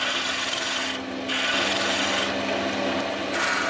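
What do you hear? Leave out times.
Wood lathe running with a steady hum while a turning tool cuts a spinning pale-wood spindle, first a gouge and later a skew chisel. The tool makes a continuous rough scraping hiss on the wood, broken by several short gaps where it lifts off the work.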